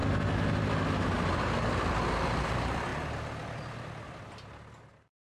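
The diesel engine of a GMC Sierra 2500HD pickup idling steadily, fading out to silence about half a second before the end.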